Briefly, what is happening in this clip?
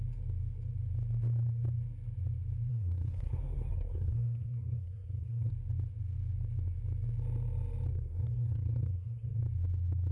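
A ferry's diesel engines running with a steady low rumble, with occasional knocks and clatter over it.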